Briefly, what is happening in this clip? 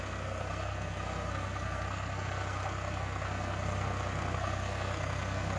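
Tractor engine running steadily with a low, even chugging hum.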